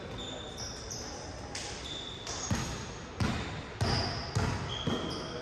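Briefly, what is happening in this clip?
Sneakers squeaking briefly on a gym floor several times.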